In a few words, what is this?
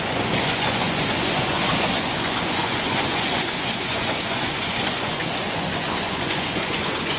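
rain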